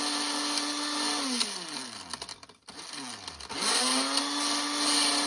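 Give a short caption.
Electric countertop blender blending a thick pink smoothie, its motor running at a steady pitch.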